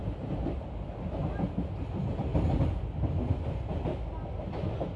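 Indian Railways express train running at speed: a steady rumble of the coach wheels on the rails with an irregular clickety-clack as they cross rail joints, heard through an open coach window.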